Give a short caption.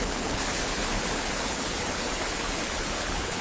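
Steady, even hiss of rain, with no thunder heard.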